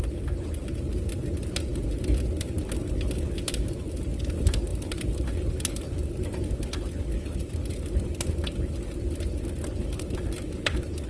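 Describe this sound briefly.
Steady, muffled low rumbling noise with faint scattered ticks across it, the background ambience layer of a subliminal audio track.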